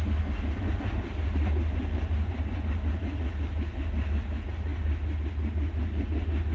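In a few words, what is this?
freight train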